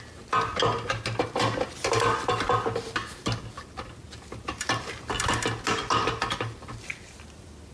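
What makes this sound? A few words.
metal toy parts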